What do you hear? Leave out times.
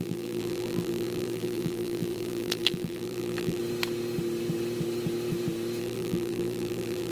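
Jeep Wrangler engine running.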